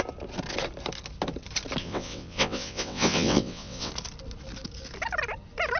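Crinkling and rustling of a printed artwork sheet as it is handled and curled, with scattered sharp clicks and taps. Near the end comes a quick run of short squeaky chirps.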